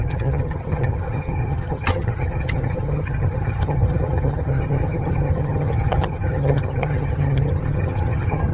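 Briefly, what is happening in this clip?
Mountain bike riding on a paved trail, heard through a handlebar-mounted camera: a steady low rumble of tyres on asphalt with scattered small clicks and rattles.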